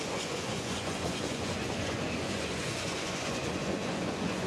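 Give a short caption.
Freight train cars, including open hoppers, tank cars and boxcars, rolling past close by: a loud, steady rumble of wheels on rail.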